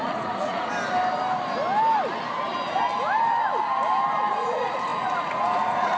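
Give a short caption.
Parade crowd cheering and whooping, many voices yelling over each other with rising and falling whoops.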